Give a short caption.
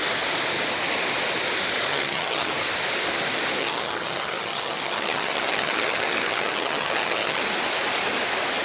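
Mountain stream water rushing steadily over rocks, a dense continuous roar of flowing water. Its tone shifts slightly a couple of times.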